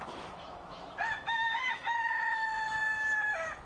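A rooster crowing once, starting about a second in: a few short notes that rise, then one long held note that drops away at the end, about two and a half seconds in all.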